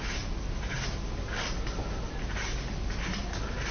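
Vegetable peeler scraping the thick skin off a cucumber in a series of faint strokes, about one a second.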